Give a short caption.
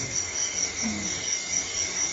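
Crickets chirping in a steady, rapidly pulsing high trill.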